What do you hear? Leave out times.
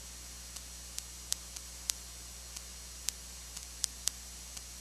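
Steady hiss and low hum from the recording itself.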